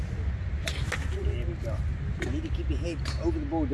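Golf iron striking a ball off an artificial-turf practice mat: one sharp click about a second in, with a couple of fainter clicks after it.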